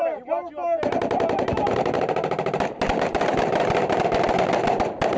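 A voice, then from about half a second in, close, heavy automatic gunfire from several soldiers' rifles and machine guns: rapid overlapping shots with two brief pauses.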